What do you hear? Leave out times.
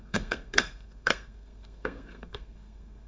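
Hard plastic CD jewel cases handled and set down on a wooden tabletop: irregular sharp plastic clicks and clacks.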